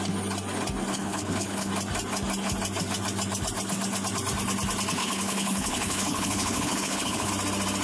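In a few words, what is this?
concrete mixer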